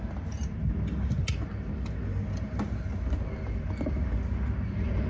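Small clicks and taps of a screwdriver prying at plastic A-pillar trim held by tight clips, with one sharp click about one and a half seconds in. A steady low hum runs underneath.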